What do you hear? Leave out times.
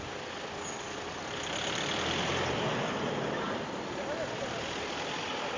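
An SUV driving slowly past close by.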